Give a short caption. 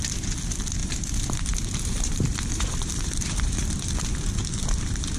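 Brush pile of dry tree limbs burning, crackling with many sharp pops and snaps over a steady low rumble.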